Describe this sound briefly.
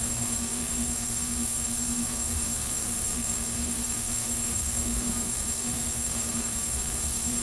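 Steady electrical hum and hiss with no other sound: the noise floor of a silent film's transfer.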